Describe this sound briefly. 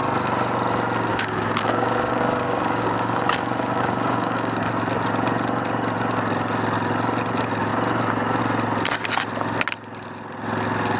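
ATV engine running steadily while riding, with several sharp knocks.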